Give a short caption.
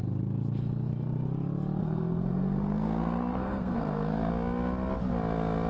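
Kawasaki ER-6n's parallel-twin engine accelerating hard through the gears.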